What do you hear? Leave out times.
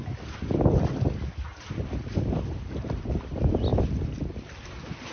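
Wind buffeting the microphone.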